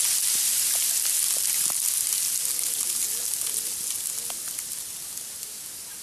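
Sand and debris from the exploded Tannerite barrel falling back onto leaves and ground: a steady hiss with scattered faint ticks that fades away over the last few seconds.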